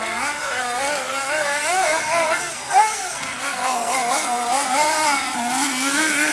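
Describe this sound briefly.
Hobao Hyper 8.5 nitro RC buggy's small glow-fuel engine running under constant throttle changes, its high buzz rising and falling in quick revs.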